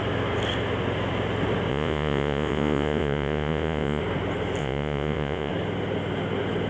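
Cruiser motorcycle engine running steadily at an easy road speed through a curve, with wind and road noise, an even hum without changes in pitch.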